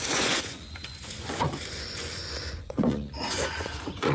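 A plywood panel scraping and knocking as it is manoeuvred into a bus luggage bay, in several short bursts of scraping with a few sharp knocks.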